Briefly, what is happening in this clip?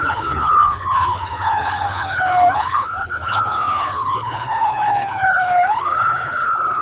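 Ambulance siren wailing in a repeating cycle: a quick rise in pitch.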